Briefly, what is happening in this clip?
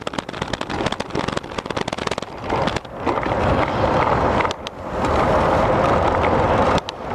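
Steady rush of wind on the microphone and tyre and rattle noise from a bicycle rolling along a paved path, loud throughout.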